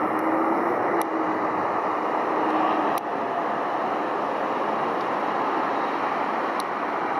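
Steady outdoor hum of distant city traffic. A faint droning tone breaks off about three seconds in, and there are a few faint ticks.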